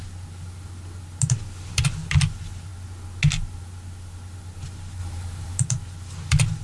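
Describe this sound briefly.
Computer keyboard keystrokes and mouse clicks, irregular single clicks and quick clusters of several, over a steady low hum.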